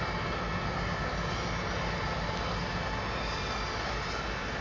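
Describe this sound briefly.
Steady running noise of a train at a railway station.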